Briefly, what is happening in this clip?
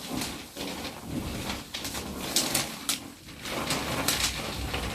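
Two peeled crayons scribbling on paper taped to a wall, one in each hand: irregular scratchy strokes, now long sweeps, now short ones, with a soft rubbing rumble as the hands and paper press against the wall.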